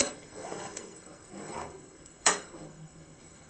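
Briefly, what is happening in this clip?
Large metal spoon stirring noodles in a frying pan: soft scraping.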